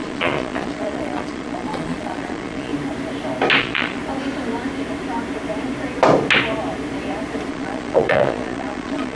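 Pool balls clicking on a billiard table: a sharp pair of clicks about two-thirds of the way through, typical of a cue tip striking the cue ball and the cue ball hitting an object ball, with single clicks before and after. A steady low hum runs underneath, and the sound cuts off just before the end.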